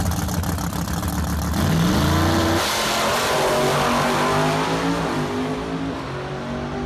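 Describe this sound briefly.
Drag-racing car's engine running loudly at the starting line.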